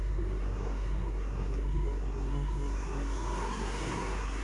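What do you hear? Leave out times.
Steady drone of a truck's engine and road noise heard inside the cab while cruising on a highway.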